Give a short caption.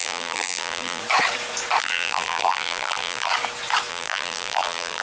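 Noodles of peperoncino pasta slurped loudly off a fork in two or three quick pulls.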